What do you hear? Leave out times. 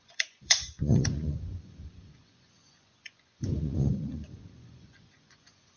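Sharp clicks and about five dull low thuds as the push-pin fasteners of a stock Intel CPU cooler are pressed down into the motherboard.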